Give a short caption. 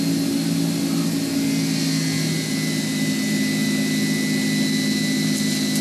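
Cabin noise of a Boeing 767-300 climbing after take-off, heard from inside the cabin: the steady drone of its twin turbofan engines with a few low hum tones.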